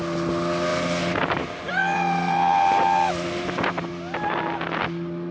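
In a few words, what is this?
speedboat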